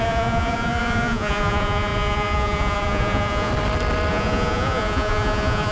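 Tuned 50cc two-stroke Derbi-engined supermotard at high revs under way. Its pitch climbs slowly, drops sharply about a second in as it shifts up a gear, then holds high, with wind rumble on the microphone underneath.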